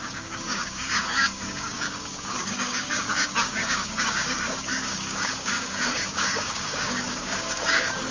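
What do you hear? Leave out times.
A large flock of domestic ducks quacking continuously, many birds calling over one another at once.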